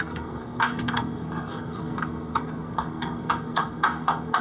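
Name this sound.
metal tapping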